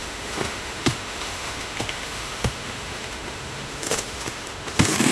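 Fibrous coconut palm trunk being torn and pried apart by hand, with scattered cracks and crunches and a louder rasping rush about four and a half seconds in.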